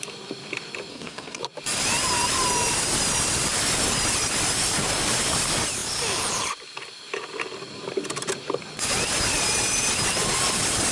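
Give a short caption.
Angle grinder grinding a steel axe head in three passes.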